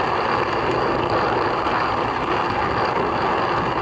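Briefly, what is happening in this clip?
Steady running noise of a model train, heard from a camera riding on one of its coaches.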